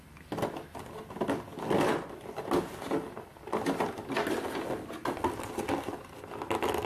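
Thin black plastic insert tray crinkling and clicking as a miniature figure is worked out of its pocket by hand, with the sharpest snap about one and a half seconds in.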